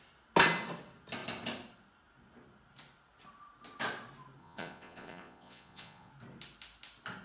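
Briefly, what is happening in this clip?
Cookware clatter: steel pots, lids and utensils knocked and set down on a gas hob, a string of irregular sharp clanks and knocks, a few ringing briefly.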